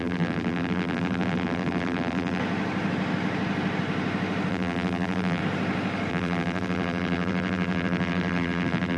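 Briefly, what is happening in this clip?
Boat engine running steadily at low speed, an even hum with no change in pitch.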